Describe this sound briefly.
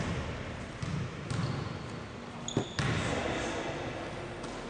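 Basketball bouncing on a hardwood gym floor, a handful of separate thumps at uneven intervals.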